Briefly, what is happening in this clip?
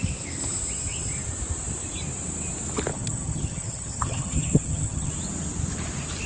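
Steady high-pitched drone of an insect chorus.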